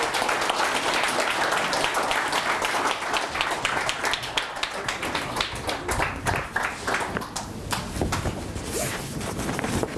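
Audience applauding, a dense crowd of hand claps that cuts off suddenly near the end.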